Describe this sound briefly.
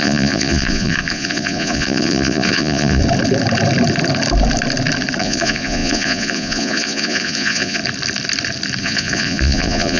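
Underwater ambience on a coral reef: a dense, steady crackle of many tiny clicks over a hiss, with a few brief low thumps.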